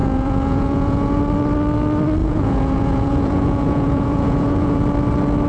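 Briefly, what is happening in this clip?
Sport motorcycle engine pulling on the open road, with wind rushing over the microphone.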